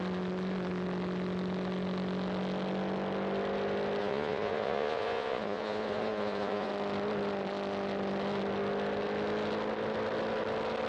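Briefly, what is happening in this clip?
Sportbike engine at track speed heard from on the bike, over a steady rush of wind.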